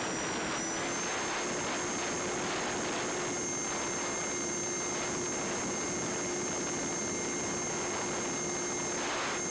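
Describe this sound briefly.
Electric motor and propeller of a Multiplex EasyStar RC plane, heard loud from a camera strapped to its belly with wind rushing over the microphone.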